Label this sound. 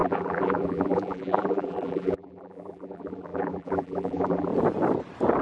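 wind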